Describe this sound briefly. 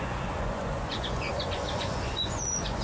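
A small songbird chirping.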